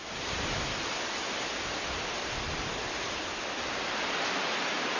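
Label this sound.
noise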